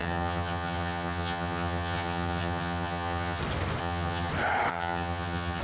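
Steady light rain pattering, a faint even hiss, with one short breath-like sound just under five seconds in.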